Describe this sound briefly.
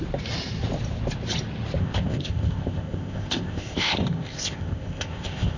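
Steady low rumble of a boat at sea.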